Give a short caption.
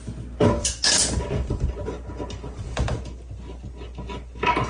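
Scattered clicks, knocks and scrapes of a plastic toilet seat and its hinge hardware being worked loose with pliers.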